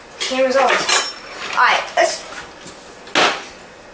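Metal utensil clinking and scraping against a glass baking dish in a few short, uneven strokes, the loudest a sharp clink late on.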